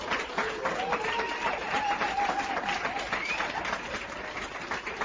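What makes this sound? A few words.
crowd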